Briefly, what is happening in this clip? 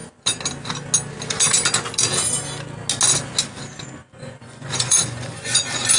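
Irregular metallic clinks and taps of hand tools against a Yamaha Mio Sporty scooter's cylinder head during a tune-up.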